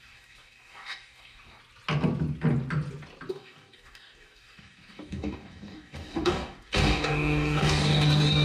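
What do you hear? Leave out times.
Cylinder honing machine running steadily with its stones stroking in an engine block's bore under honing oil: the rough-in stage with coarse stones.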